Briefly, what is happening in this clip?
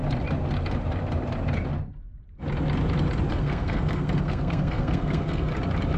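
Electric anchor windlass at the bow hauling in anchor chain, run in three goes.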